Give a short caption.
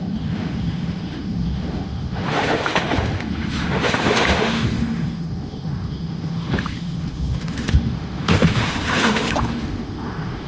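A hooked bass splashing and thrashing at the water's surface beside the boat, in a few noisy bursts of splashing.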